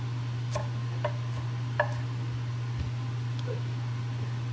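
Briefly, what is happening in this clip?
Chef's knife chopping celery on a Boos wooden cutting board: a few scattered knocks of the blade hitting the board. A steady low hum runs underneath.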